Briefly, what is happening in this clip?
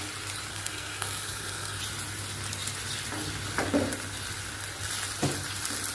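Pork pieces sizzling as they fry in a non-stick pan, a steady hiss throughout. A few sharp clicks of metal tongs against the pan break in as the meat is turned.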